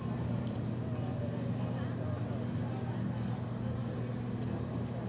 Cra., El Rosal, Cundinamarca, Colombia - Via Principal Centro El Rosal
IIn this environment you can hear a main road of the western savannah of Bogotá, in the municipality of El Rosal, we heard people talking in this location, heavy cars passing by, vans, cars and motorcycles, a child riding a bicycle, a lady dragging a shopping cart, a man coughing, cars braking and accelerating, whistles from cars and motorcycles, a lady receiving a call, car alarms, a child riding on a board or skateboard, a machine turned on in a butcher shop breaking bones, gas truck bells.n this environment you can hear a main road of the western savannah of Bogotá, in the municipality of El Rosal, we heard people talking in this location, heavy cars passing by, vans, cars and motorcycles, a child riding a bicycle, a lady dragging a shopping cart, a man coughing, cars braking and accelerating, whistles from cars and motorcycles, a lady receiving a call, car alarms, a child riding on a board or skateboard, a machine turned on in a butcher shop breaking bones, gas truck bells.